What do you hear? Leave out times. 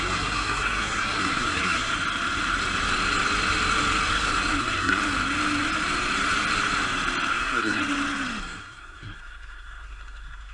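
Baja SAE off-road car's Briggs & Stratton single-cylinder engine revving up and down under changing throttle, with a steady high whine alongside.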